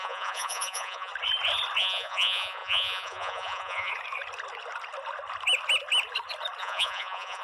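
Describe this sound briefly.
Running water from a stream, steady throughout, with several short bursts of orange-headed thrush calls: quick runs of a few high chattering notes, the loudest sounds. The calls are the 'ngeriwik' chatter used to prompt caged thrushes to sing.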